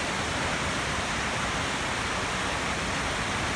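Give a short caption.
Mountain creek's white water rushing down a cascade of rock ledges: a steady, unbroken rush of falling water.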